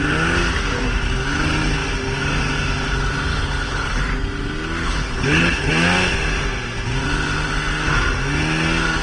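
Polaris snowmobile engine revving up and down as the sled rides through deep powder, its pitch rising and falling several times, with a sharp climb about five and a half seconds in.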